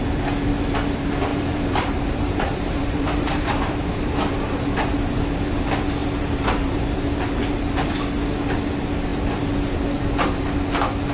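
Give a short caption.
Ship's machinery running: a steady drone with a constant hum, and irregular light clicks and knocks over it.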